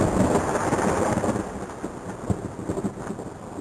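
A thunderclap that breaks in suddenly and loudly, then rolls on with crackles, slowly fading.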